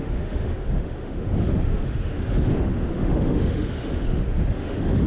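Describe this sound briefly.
Strong gusting wind buffeting the microphone, with sea surf breaking underneath.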